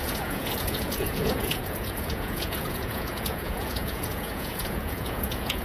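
Steady outdoor background noise at a football pitch, with many faint scattered ticks and a few faint distant voices from the players.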